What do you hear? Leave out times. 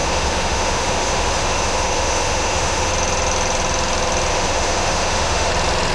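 Steady background noise with a constant hum, unchanging throughout, with no distinct event.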